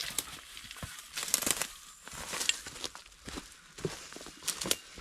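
Footsteps crunching and rustling through dry leaf litter, bark and twigs on a bush track, in irregular crackles.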